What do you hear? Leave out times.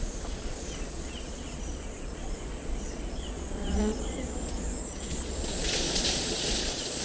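Forest insects trilling steadily at a high pitch.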